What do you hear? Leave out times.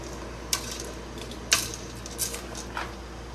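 A metal utensil knocks and clinks against the side of a stainless steel stockpot while spaghetti is stirred in boiling water. There are several sharp knocks.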